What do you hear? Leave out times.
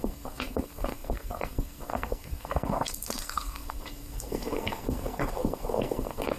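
A person chewing and biting strawberry crepe cake: a dense run of small, wet mouth clicks, with a few sharper clicks now and then.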